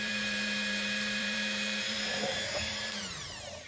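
Dremel rotary tool running at a steady whine as its small abrasive disc grinds the cold bluing off the top of a steel machinist clamp. About three seconds in it is switched off and its pitch falls away as it spins down.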